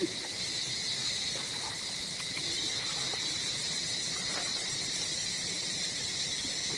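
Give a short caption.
Steady, high-pitched drone of insects calling in chorus, unbroken throughout.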